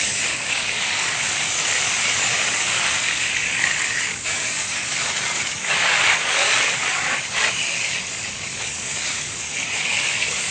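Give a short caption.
Garden hose spraying water onto leafy potted plants.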